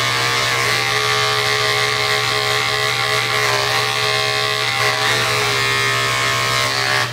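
Andis adjustable-blade electric dog clipper, set to a 10 blade length, running with a steady hum as it is drawn through a poodle's coat in a sanitary trim. The hum stops near the end.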